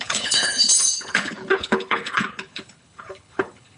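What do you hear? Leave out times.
Metal clanking and knocking of a pry bar and hand tools against a truck transmission housing as the case is worked loose and lifted off the gear stack.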